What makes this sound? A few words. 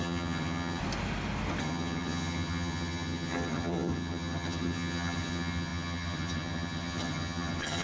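hydraulic breaker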